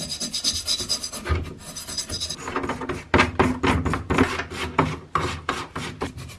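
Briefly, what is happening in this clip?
Brushes scrubbing a wet grey paste over the metal parts of an antique oil lamp.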